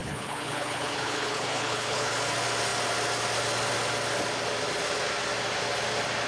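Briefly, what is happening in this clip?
A diesel locomotive's engine running under load as it hauls a freight train of silo wagons past.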